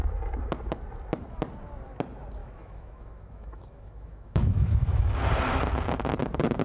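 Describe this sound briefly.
A No. 8 senrin-dama (thousand-ring) aerial firework shell.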